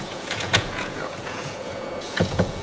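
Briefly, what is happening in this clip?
Irregular clicks and rustles of cables and plastic dash parts being handled as RCA leads are threaded down behind the dashboard.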